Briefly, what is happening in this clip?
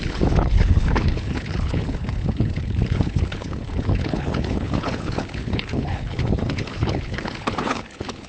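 Orbea Rise e-mountain bike riding down rocky singletrack: tyres crunching over loose stones and rock slabs, and the bike clattering and rattling with many irregular knocks as it hits the rocks, over a steady low rumble.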